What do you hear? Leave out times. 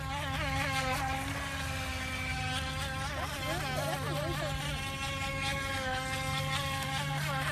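Water-cooled motor of a UDI radio-controlled toy speed boat running at speed: a high, buzzing whine that wavers in pitch as the boat speeds up, slows and turns.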